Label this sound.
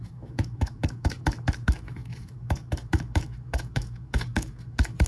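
card top loader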